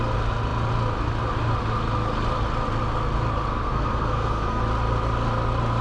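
Motorcycle engine running steadily at an even pitch while riding at a constant speed.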